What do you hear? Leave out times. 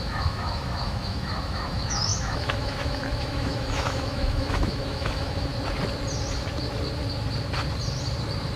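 Woodland ambience: a steady, high, pulsing insect drone.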